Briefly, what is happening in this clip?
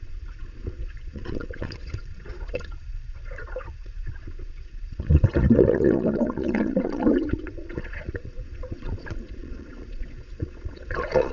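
Underwater sound muffled by a waterproof camera housing: hands digging and rustling in seagrass and sand give scattered clicks and crackles.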